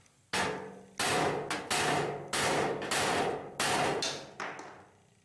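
A hammer tapping a nail used as a punch against a sheet-metal chimney support box, to start holes for self-tapping screws. There are six sharp, ringing blows at a steady pace, about one every two-thirds of a second, then a couple of lighter taps.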